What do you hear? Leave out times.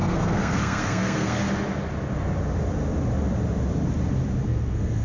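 Car engines revving hard during burnouts and donuts.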